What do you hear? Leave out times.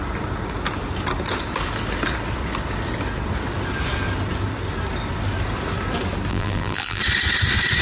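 An ATV engine being started: a few clicks.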